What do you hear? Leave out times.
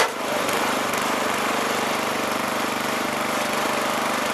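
Wood splitter's small 5 hp gas engine running steadily as it drives the new two-stage hydraulic pump through tough oak.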